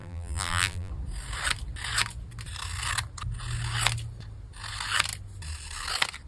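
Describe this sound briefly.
Scissors cutting paper cards.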